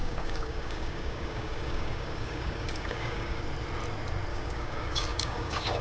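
Someone breathing and chewing while tasting a hot steamed green bean, with a few light clicks about four and a half to five and a half seconds in, over a steady low rumble.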